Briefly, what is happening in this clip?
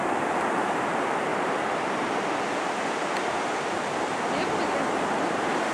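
Ocean surf breaking on a sandy beach: a steady, even wash of waves.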